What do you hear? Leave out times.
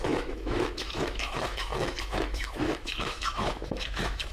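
Ice chunks coated in matcha and milk powder being bitten and chewed close to the microphone: a dense, unbroken run of crunches and crackles as the ice breaks between the teeth.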